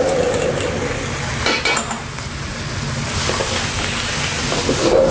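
Vegetables and sauce stir-frying in a hot pan with chili oil and oyster sauce: a steady sizzle with a few clinks of a utensil against the pan about two seconds in. The sizzle gets louder after the middle, over a steady low hum.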